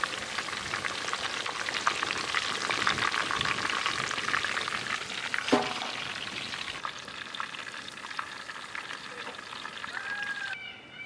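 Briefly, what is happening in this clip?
Battered chicken pieces deep-frying in hot oil in a large wok: a dense, steady crackling sizzle.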